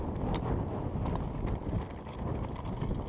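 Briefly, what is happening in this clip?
Heavy wind buffeting on the microphone as a Trek Slash 8 full-suspension mountain bike descends a rocky trail, with scattered sharp clicks and rattles from the bike and tyres over stones.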